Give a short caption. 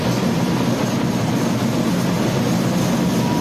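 Corn flakes production line machinery running: a loud, steady mechanical din with a low hum and a thin steady whine over it.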